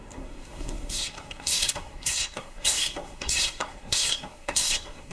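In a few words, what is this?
ratchet wrench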